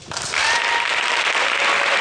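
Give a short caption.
An audience applauding in an auditorium.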